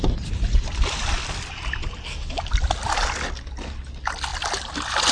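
Water splashing as a hooked fish thrashes at the surface and is scooped into a landing net, loudest about five seconds in, over a steady low rumble of wind on the microphone.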